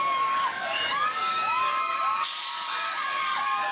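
Many riders on a large swinging, flipping gondola amusement ride screaming together, with long held and sliding screams. About two and a half seconds in, a loud hiss cuts in for over a second.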